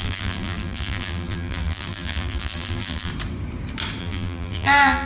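Plastic Lego bricks clicking and rattling in quick irregular ticks as the small excavator model is handled, with one sharper knock about three and a half seconds in as it is set down on the tile floor. A brief voice sound near the end.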